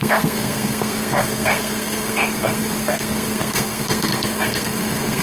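Scattered small plastic clicks and taps from the joints of a Kreo brick-built Sentinel Prime figure being posed by hand, with a quick run of sharper clicks about three and a half seconds in, over a faint steady hum.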